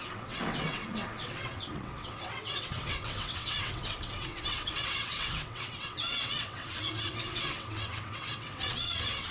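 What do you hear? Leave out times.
Zebra finches calling with many short, high chirps while birds flutter their wings around the cage.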